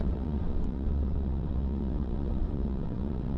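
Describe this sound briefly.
Car cruising at highway speed, heard from inside the cabin: a steady low rumble of tyres on the road and the engine.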